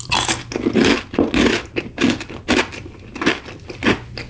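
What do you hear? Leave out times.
Close-miked chewing and crunching of a solid chocolate bar: a dense run of rapid crunchy clicks.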